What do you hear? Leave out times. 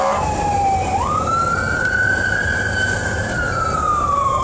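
Fire engine's siren wailing, heard from inside the cab.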